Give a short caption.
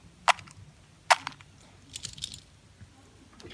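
A hen pecking dry kibble from a stainless steel bowl: irregular sharp clicks of beak striking pellets and metal.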